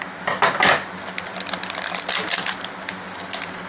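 A foil Pokémon booster pack being torn open and handled: a quick run of crisp crinkling and crackling rustles, loudest about a second in, easing off near the end.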